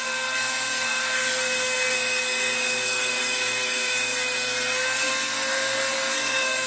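Handheld rotary tool with a small grinding stone running at high speed and grinding into the crimped steel rim of a transmission filter canister, throwing sparks: a steady, high-pitched whine with a grinding hiss. The pitch shifts slightly about four and a half seconds in, and the sound stops abruptly near the end.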